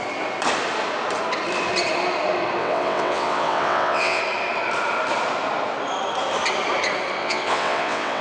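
Badminton shoes squeaking on a rubber court mat, with a few sharp racket-on-shuttlecock hits; the loudest hit comes about half a second in. The sounds echo in a large sports hall.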